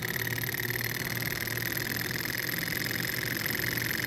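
Small two-cylinder Stirling hot-air engine running steadily, its pistons, flywheel and belt-driven generator making a fast, even mechanical whir.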